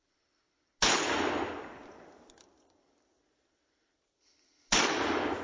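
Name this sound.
revolver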